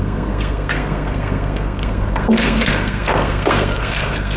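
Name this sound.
footsteps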